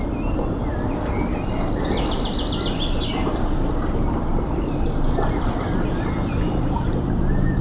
Maribor, Slovenija - on the bridge to mariborski otok
a bridge above Drava river and a couple walking over